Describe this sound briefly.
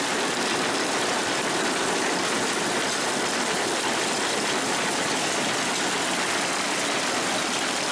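McCormick-Deering grain binder running through barley.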